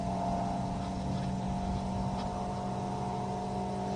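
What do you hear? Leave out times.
The Kitfox's Rotax 912 engine drones overhead.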